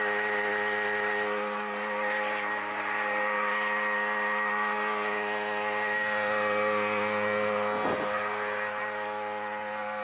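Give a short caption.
Gas-engine pressure washer running steadily, its small engine droning under the hiss of the wand's water jet spraying the car's wheel and body panels.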